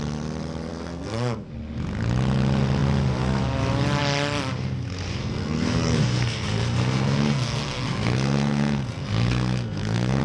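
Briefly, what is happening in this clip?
Compact demolition derby car's engine revving up and down over and over as the car accelerates, backs off and changes direction.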